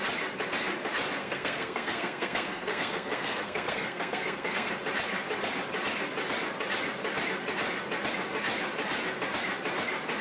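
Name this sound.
hammer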